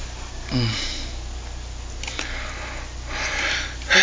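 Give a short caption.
A person's voice: short wordless vocal sounds and breaths.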